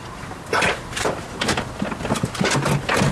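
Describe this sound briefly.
Irregular clicks, knocks and scrapes of stiff insulated electrical wire being bent and pushed around inside a metal breaker panel.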